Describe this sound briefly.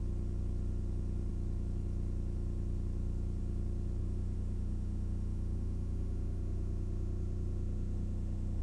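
Steady low machine hum with several constant tones over a hiss, recorded on the soundtrack of deep-sea ROV survey footage.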